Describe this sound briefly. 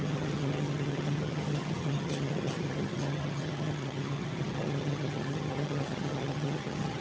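Mumbai suburban EMU local train running at speed, heard from on board: a steady rumble of wheels on rail with a few short clicks.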